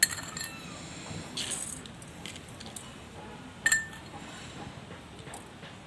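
Small glass jar clinking as it is handled: sharp clinks near the start and about three and a half seconds in, the later one ringing briefly, with a short rustle about one and a half seconds in as MSG crystals are shaken out.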